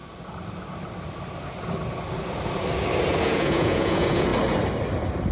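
DE15 diesel-hydraulic locomotive hauling a short train of rail-carrying flatcars approaching and passing close by. The engine and wheels on the rails grow louder to a peak about three and a half seconds in, then fade as the train moves away.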